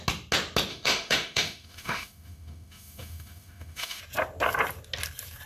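A person clapping their hands about seven times in quick, even succession, roughly four claps a second, then stopping.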